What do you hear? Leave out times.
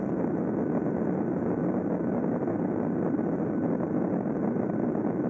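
Steady jet engine and airflow noise heard inside the cabin of a Gol Boeing 737 as it rolls along the runway.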